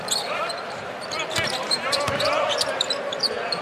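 A basketball being dribbled on a hardwood court, a series of sharp bounces, with faint voices of players and crowd in the arena.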